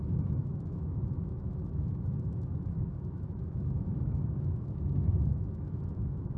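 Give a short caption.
Car cabin road noise while driving on wet roads.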